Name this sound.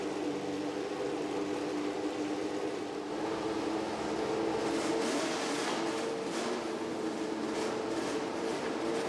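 race car engine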